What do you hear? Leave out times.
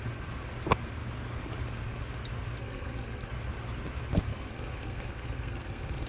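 Light clicks and taps of small metal carburetor parts being handled and fitted, with a screwdriver turning in the body; four or so sharp clicks.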